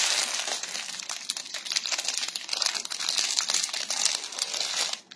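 Clear plastic garment packaging crinkling as it is handled and opened: a dense run of small crackles, with a brief pause near the end.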